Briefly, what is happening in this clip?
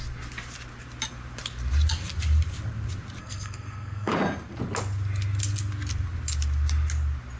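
Metal hand tools being handled: a string of separate clinks and knocks as tools are picked up and set down.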